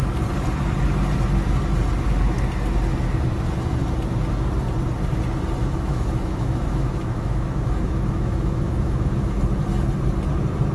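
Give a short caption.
Steady low rumble of a car's tyres and engine at cruising speed, heard from inside the cabin.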